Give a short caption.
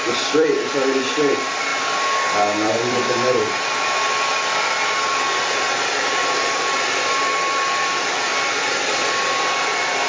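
Hand-held hair dryer running steadily with a thin whine, blow-drying long hair.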